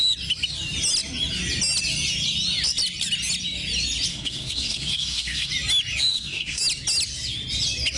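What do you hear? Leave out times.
Oriental magpie-robins singing, many birds at once in a dense, continuous chorus of high chirps and whistles.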